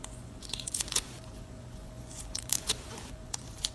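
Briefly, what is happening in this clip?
Clear glitter slime being poked and squished by fingers, giving irregular sharp clicks and pops.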